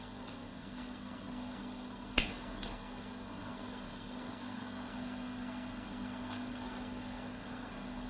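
Steady low hum with a few faint clicks, and one sharp knock about two and a half seconds in, followed by a lighter one.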